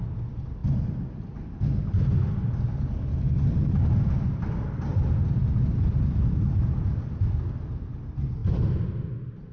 Calgary old seafood market action 01
sound action in the empty cooler room at the former seafood market of Calgary
Alberta, Canada